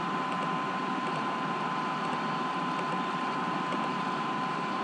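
Steady background hiss with one constant thin whine running through it: the noise floor of a computer's recording microphone. A few very faint ticks sit on top.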